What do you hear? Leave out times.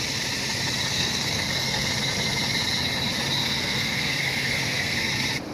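Toyota 22R-E four-cylinder engine idling while its cooling system is burped through a funnel jug on the radiator.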